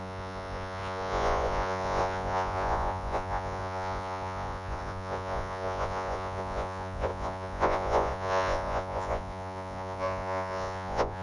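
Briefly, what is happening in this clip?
Water noise picked up by a submerged camera: faint hiss.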